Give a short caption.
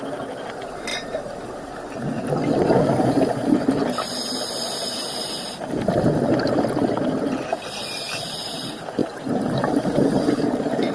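Scuba regulator breathing underwater.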